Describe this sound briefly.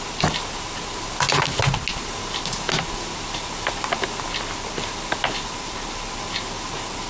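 A fork breaking into a chocolate chip muffin: crackly tearing of the crumb and clicks of the fork, in irregular bursts.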